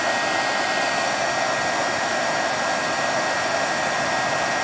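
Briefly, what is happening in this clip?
Wagner heat gun running steadily, a blower hiss with a thin high whine, melting clear embossing powder over black stamped ink until it turns clear and shiny.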